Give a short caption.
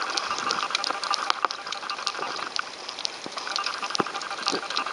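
Underwater ambience picked up by a filming camera: a continual crackle of small clicks over a watery hiss.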